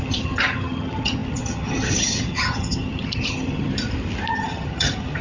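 People chewing and biting into momos, faint mouth and eating noises with scattered small clicks over a low steady room hum.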